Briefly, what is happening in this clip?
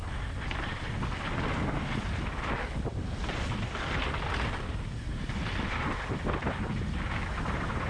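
Wind rushing over the helmet camera's microphone, with mountain bike tyres rolling over dirt singletrack on a fast descent.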